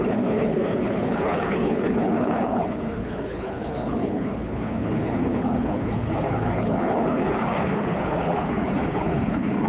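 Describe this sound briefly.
Dassault Rafale twin-engine jet fighter flying a display overhead, its engines loud and steady.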